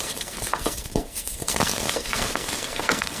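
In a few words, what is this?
gym chalk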